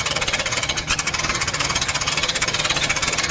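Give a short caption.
Hoist hauling a climbing-wall frame up on Dyneema lines: a steady, rapid mechanical clatter over a low hum.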